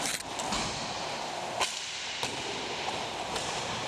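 Several sharp cracks of hockey sticks and the puck striking during inline hockey play, over a steady hiss of rink noise.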